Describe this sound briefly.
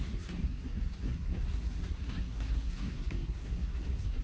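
A freight train of empty coal cars rolling past, a steady low rumble with a continual irregular clatter of wheel clicks over the rails.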